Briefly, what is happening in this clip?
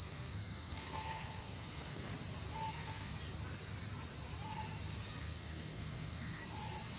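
Insects buzzing in a steady high-pitched drone.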